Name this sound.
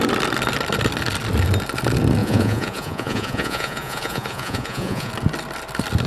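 vacuum cleaner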